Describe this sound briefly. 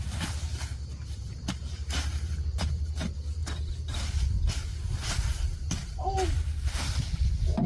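Grass and weeds being cut with a machete and pulled up by hand: repeated rustling with many short, sharp cuts and snaps.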